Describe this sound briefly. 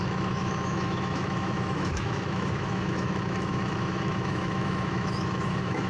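John Deere 6115M tractor engine running steadily while its hydraulics work a trailer-mounted timber crane, with scattered sharp knocks and clunks from the grapple and logs being loaded.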